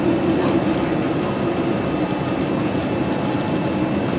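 Steady cabin noise inside a Boeing 787-9 airliner on final approach: jet engine and rushing air heard through the fuselage, with a low hum and faint steady high tones.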